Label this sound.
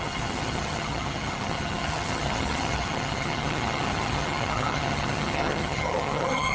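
wheel loader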